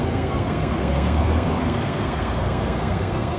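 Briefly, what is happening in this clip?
City street traffic noise: vehicle engines running and cars passing in a steady wash.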